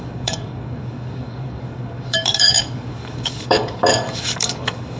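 Metal spoon clinking against a small glass bowl, with dishware knocking on the worktop: one sharp clink about half a second in, a quick run of ringing clinks about halfway, then a few knocks near the end.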